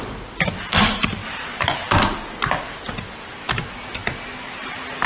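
Typing on a computer keyboard: a dozen or so separate keystrokes at a slow, uneven pace, a few of them louder than the rest.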